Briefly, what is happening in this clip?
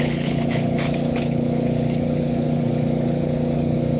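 Small gasoline engine of a portable trash pump running steadily while it pumps water out through a long fire hose.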